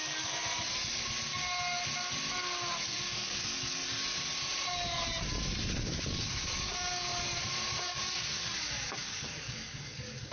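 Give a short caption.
Power grinder running and grinding body panels: a steady whine whose pitch shifts as the tool bites and eases, over a harsh hiss of abrasion.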